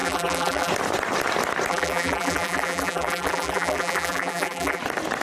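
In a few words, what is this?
applause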